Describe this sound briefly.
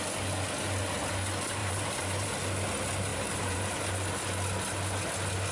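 Kubota rice combine harvester's diesel engine running under load as it cuts rice, a steady hum with a regular low throb, growing gradually louder as the machine comes closer.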